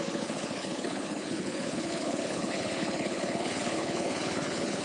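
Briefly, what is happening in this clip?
Vehicle engine running steadily while travelling along a rough gravel road.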